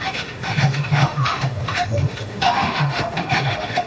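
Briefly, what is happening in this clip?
A long utensil stirring a plastic pitcher of fruit-filled Kool-Aid, clicking and knocking irregularly against the pitcher's sides.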